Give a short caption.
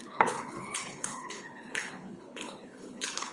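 Close-up eating sounds of two people eating yellowfin tuna with their fingers: wet chewing and lip-smacking, heard as a stream of irregular short clicks and smacks.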